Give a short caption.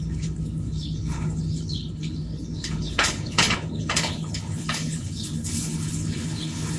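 Small birds chirping here and there over a steady low machine hum.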